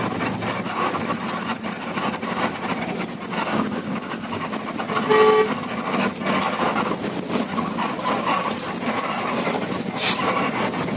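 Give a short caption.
Cabin noise of a Mercedes-Benz intercity bus under way: steady engine and road rumble heard from just behind the windscreen.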